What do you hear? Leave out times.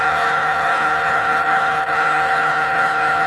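Battery electric toothbrush's vibration motor buzzing steadily inside an aluminium foil takeaway tray, the vibration that drives the little boat across the water.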